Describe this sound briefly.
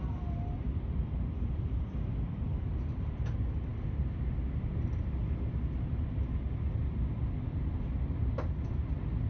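Steady low rumble and rush of a high-speed train at speed, heard from inside the passenger carriage: wheels on rail and air noise.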